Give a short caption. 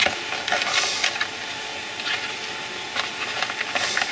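Scattered light clicks and taps of small plastic parts being handled and fitted on a Tamiya XV-01 PRO radio-control car chassis, with soft rustling of fingers on the parts between them.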